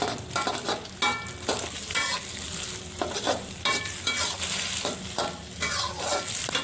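Metal spatula scraping and clanking against a metal wok while scrambling eggs, in quick irregular strokes, some ringing briefly, over a light sizzle of the eggs frying in oil.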